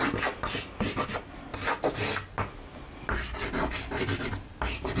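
Soft pastel stick scraping and rubbing across paper in short, irregular strokes as lines are drawn, with a few sharper scratches in the middle.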